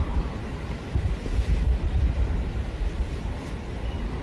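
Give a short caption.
Storm-force wind buffeting the microphone in loud, gusty low rumbles, over the rush of wind-whipped harbour water churning against the quay.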